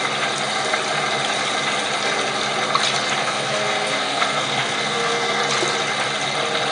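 Water running steadily in a bathroom, an even rush.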